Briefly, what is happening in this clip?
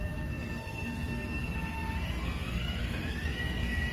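Metro-North M7A electric multiple unit moving past on its rails, with a high electric whine from its traction motors over the rail rumble.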